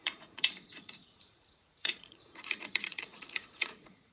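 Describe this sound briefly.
Metal hand tools clinking and scraping as an adjustable wrench and pliers work a hydraulic hose fitting on an excavator thumb cylinder, in irregular clusters of short clicks with quiet gaps between.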